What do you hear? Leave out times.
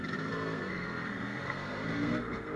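Yamaha RXZ two-stroke single-cylinder engine pulling away and accelerating. The revs climb and drop back several times as the bike shifts up through the gears.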